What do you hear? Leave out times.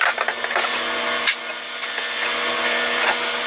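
Scattered clicks and knocks of an aluminium-extrusion frame, printed plastic corner pieces and small screws being handled and tightened with a screwdriver. A steady hum runs underneath.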